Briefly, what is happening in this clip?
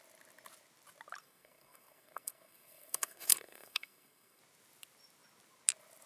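Close-up handling of an opened freshwater mussel: wet squishing of the soft flesh and scattered sharp clicks.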